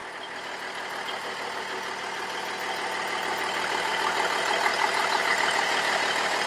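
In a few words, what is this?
diesel engine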